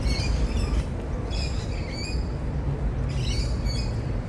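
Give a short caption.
Birds calling and chirping.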